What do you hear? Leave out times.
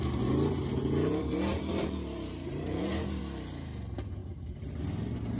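Car engine idling.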